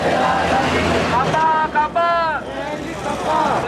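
A group of protesters shouting slogans together, with long drawn-out calls that rise and fall in pitch, the loudest about one and a half seconds in, over a steady hum of road traffic.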